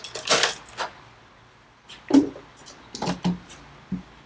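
A few short plastic clicks and knocks as the lids are pressed down and latched onto the jars of a Ninja and a VAVA blender. The blenders are not running.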